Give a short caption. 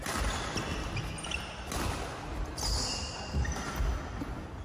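Badminton doubles rally: rackets smack the shuttlecock a handful of times at irregular gaps, while court shoes squeak briefly and feet thud on the court floor.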